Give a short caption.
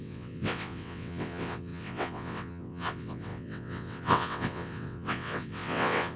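Hands crushing and crumbling dry sand clumps: irregular gritty crunches and crackles, with loose dry sand pouring through the fingers.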